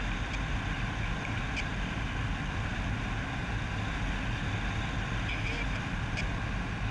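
Steady rushing and low humming of flight noise on an airborne camera's microphone, constant throughout, with a few faint ticks.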